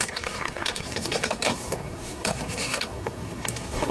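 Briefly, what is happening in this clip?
Metal camping cookware and a gas stove being handled on a wooden table: irregular clinks, knocks and scrapes.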